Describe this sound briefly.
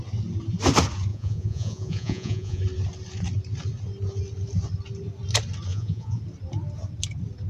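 Grape-picking shears snipping through bunch stems.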